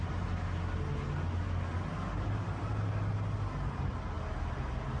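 Diesel engine of a Cat R2900G underground loader running steadily with a deep, even drone, heard inside a rock mine tunnel.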